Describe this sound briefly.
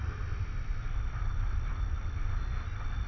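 Airflow buffeting a camera's microphone in paraglider flight.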